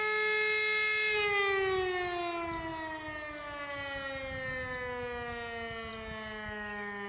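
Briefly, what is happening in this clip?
Siemens E57 electro-mechanical siren sounding the fire alarm signal that calls out the volunteer fire brigade, during a routine test.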